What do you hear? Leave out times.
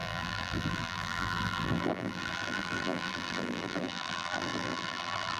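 Massey Ferguson tractor engine and Krone rear disc mower running together in a steady mechanical drone with a high whine, as the mower cuts grass.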